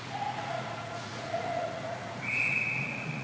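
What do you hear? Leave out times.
Indoor roller hockey rink sound: a steady hum, a few sharp clacks of sticks and puck from play at the far end, and short distant shouts.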